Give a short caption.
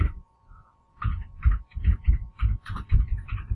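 Computer keyboard being typed on: quick, irregular runs of keystrokes with short pauses between words.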